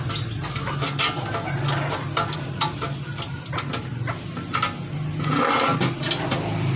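Small metallic clicks and taps from handling a Volkswagen door lock latch and its screws against a sheet-metal door panel. About five and a half seconds in there is a louder, short clatter. A steady low hum runs underneath.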